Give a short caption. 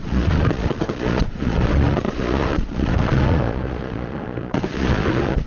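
Fireworks display.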